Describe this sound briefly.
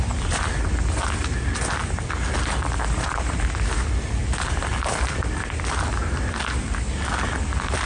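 Footsteps crunching on a wood-chip path at an even walking pace.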